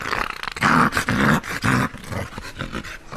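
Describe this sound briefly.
English cocker spaniel snoring in its sleep.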